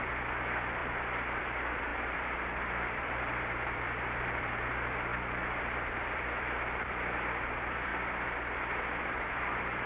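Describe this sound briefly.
Steady hiss of an open Apollo 11 air-to-ground radio channel, cut off above the voice band.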